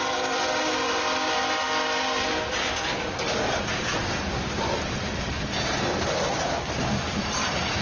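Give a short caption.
Loaded coal cars rolling past, a steady rumble with the clickety-clack of wheels over the rail joints.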